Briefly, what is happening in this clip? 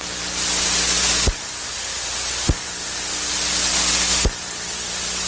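Beatboxing into a microphone through a PA.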